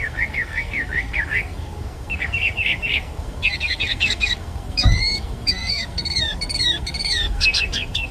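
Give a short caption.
Small songbirds chirping and singing, a run of varied short trills and whistled phrases one after another, over a low, steady rush of stream water.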